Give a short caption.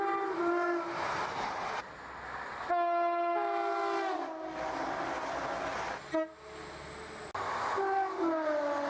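A run of short clips of British passenger trains sounding their horns as they pass at speed, each clip cut abruptly into the next. The horns blow in high and low notes, some dropping in pitch as the train goes by, over the rush of the trains on the rails.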